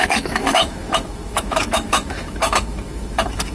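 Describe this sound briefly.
Irregular light clicks and taps of metal carburettor parts knocking together as the float bowl of a Zenith 48 VIR carburettor is worked into place under the carburettor body and lined up.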